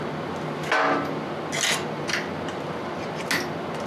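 Light metallic knocks and clicks from handling a DRO scale and its read head against a lathe's cross slide: four short sounds, the sharpest about a second in with a brief ring.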